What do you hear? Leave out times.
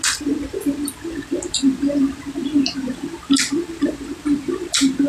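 Close-up mouth sounds of a person eating fried dried milkfish: soft chewing with closed lips, broken by sharp wet lip and tongue smacks at irregular moments.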